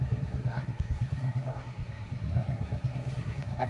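A low, steady, pulsing drone like an idling engine, with faint voices from the surrounding crowd above it. A sharp click comes just before the end.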